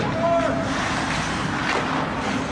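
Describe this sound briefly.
Ice hockey game in an indoor rink: players and spectators shout at a distance, with sharp clacks of sticks and puck now and then over a steady low rink hum.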